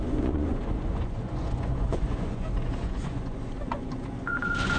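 Steady low rumble of a car heard from inside the cabin, with wind noise on the microphone; a steady high beep lasts about a second near the end.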